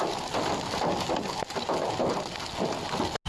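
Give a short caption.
Heavy hail pelting down: a dense, continuous clatter of countless hailstones striking hard surfaces.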